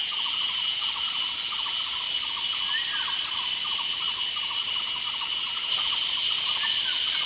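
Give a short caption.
A steady, shrill chorus of forest insects, with a quick, continuous train of short lower chirps beneath it.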